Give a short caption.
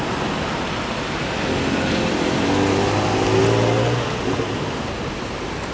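Road traffic passing close by: cars and a minivan driving across a railroad grade crossing.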